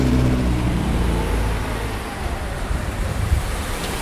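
A motor vehicle's engine running, a low steady hum that dips slightly in pitch and fades about two seconds in, giving way to a steady rushing noise like road traffic.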